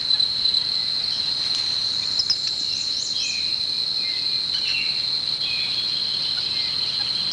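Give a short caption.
Forest ambience: a steady, high-pitched insect drone, with scattered short chirps and quick trills from small animals over it, and a few faint clicks.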